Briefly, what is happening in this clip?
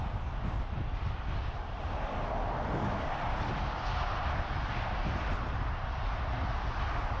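Wind buffeting the microphone of a moving bicycle's camera, a constant low rumble.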